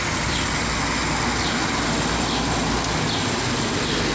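Steady outdoor background noise, with faint short high chirps repeating about once a second.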